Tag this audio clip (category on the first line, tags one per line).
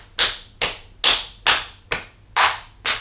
Sound effects > Human sounds and actions
Applaud
Applauding
Applause
AV2
clap
clapping
FR-AV2
individual
indoor
NT5
person
Rode
solo
Solo-crowd
Tascam
XY